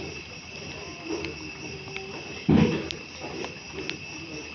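Night chorus of crickets trilling steadily. A single loud thump comes a little past halfway, with a few sharp clicks after it.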